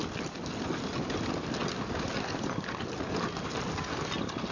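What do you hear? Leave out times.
Herrenknecht tunnel boring machine's cutting wheel grinding through the rock just behind the portal wall: a steady rumbling with constant crackling as the shotcrete begins to crumble. The hiss of a water jet spraying the wall mixes in.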